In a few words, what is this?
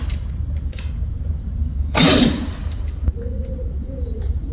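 air rifle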